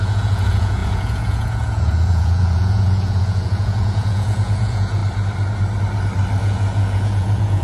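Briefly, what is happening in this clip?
Dump truck's diesel engine running at raised revs while the hydraulic hoist tips the loaded bed. The engine note is steady, dropping and picking up again a few times.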